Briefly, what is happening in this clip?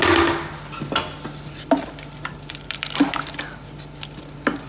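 A silicone spatula stirring cooked toor dal in an Instant Pot's stainless steel inner pot: scattered knocks, taps and scrapes against the steel.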